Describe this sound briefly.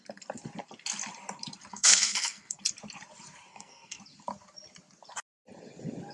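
A macaque eating ripe mango.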